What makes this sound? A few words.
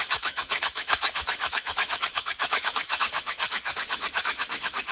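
knife scraping wood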